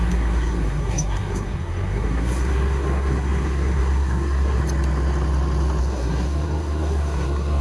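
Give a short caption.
Diesel engine of heavy earthmoving machinery running steadily under load.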